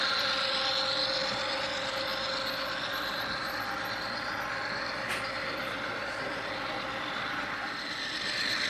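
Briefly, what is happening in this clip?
HO scale model freight train rolling past close by: its wheels run steadily over the track and the locomotives' motors run.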